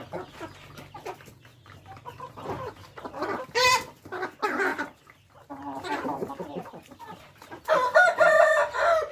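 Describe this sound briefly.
Vietnamese fighting-cock roosters (gà chọi) crowing.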